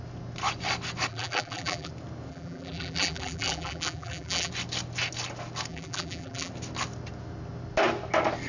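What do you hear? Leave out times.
Hand saw cutting through a deer carcass.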